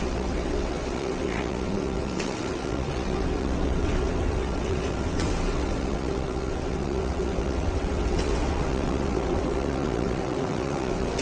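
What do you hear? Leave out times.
Steady mechanical hum of workshop machinery, with a constant tone and a low rumble, and a few faint knocks scattered through it.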